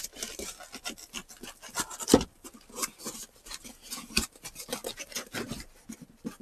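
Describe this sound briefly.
A cardboard case being opened and its boxes pulled out: tape and cardboard tearing and scraping in irregular bursts, with scattered knocks as the boxes are handled and set down.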